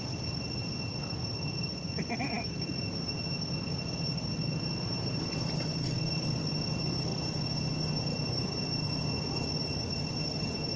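A short pitched call about two seconds in, from a macaque, over a steady high-pitched two-tone drone and a low hum.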